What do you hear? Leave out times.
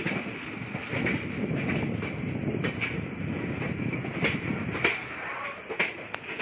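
The Chalukya Express passenger train running, heard from an open coach doorway: a steady wheel-and-track rumble with irregular sharp clacks as the wheels cross rail joints.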